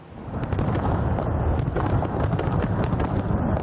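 Fireworks going off: a dense run of rapid cracks and pops over a low rumble of bangs, starting about half a second in.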